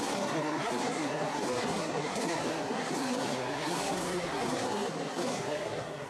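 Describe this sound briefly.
Long freight train of container wagons passing at speed, its wheels clattering in an even rhythm over the rail joints.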